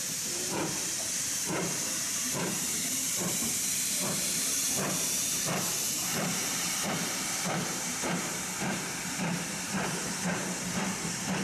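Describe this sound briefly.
GWR Manor class 4-6-0 steam locomotive No. 7828 departing with its train.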